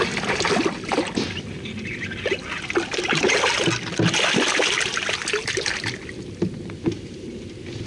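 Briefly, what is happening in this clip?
A hooked herabuna (Japanese crucian carp) splashing and thrashing at the surface while it is played and drawn into a landing net.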